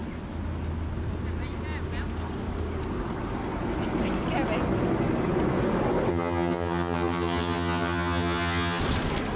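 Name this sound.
wind noise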